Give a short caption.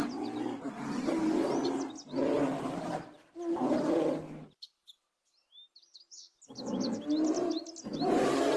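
Bear calling: a series of long calls in about five bouts.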